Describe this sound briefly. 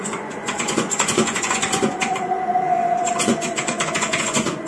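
Fast, continuous typing on a mechanical computer keyboard, dense key clicks broken by a few brief pauses.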